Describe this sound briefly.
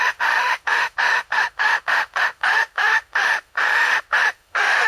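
Red junglefowl calling.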